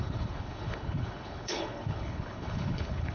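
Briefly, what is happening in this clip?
Wind buffeting the microphone as an uneven low rumble.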